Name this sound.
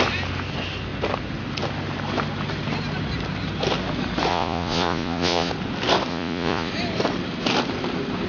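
vehicle engine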